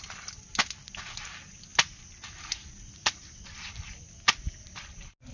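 Metal tube-well hand pump clanking with each stroke of its handle: five sharp knocks about a second and a quarter apart, over a faint hiss of water running from the spout.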